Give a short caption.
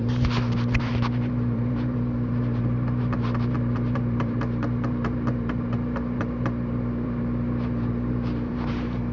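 Avanti countertop microwave oven running with a steady electrical hum.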